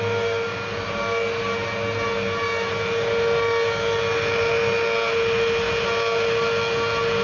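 Multi-head CNC wood router, its router spindles running and carving relief panels into wood. A steady whine sits over the noise of the bits cutting, at an even level throughout.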